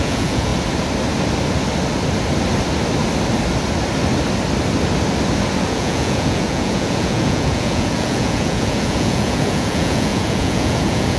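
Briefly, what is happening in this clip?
Water rushing steadily through the sluices of a river lock gate as the lock chamber is emptied to lower a barge.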